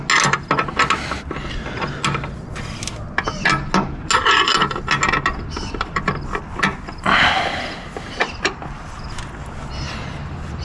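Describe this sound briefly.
Steel wrenches clinking and clicking on the bolts and metal housing of a grain pump during maintenance: irregular clusters of sharp metallic clicks and taps, some with a brief ring.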